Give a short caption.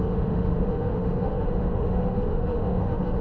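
Car travelling at highway speed: a loud, steady drone of engine and road noise with a constant hum.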